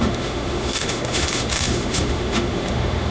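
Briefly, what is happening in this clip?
Kitchen work sounds: scattered clinks, knocks and clatters of knives, metal trays, pans and an oven rack, heard over a steady machine hum.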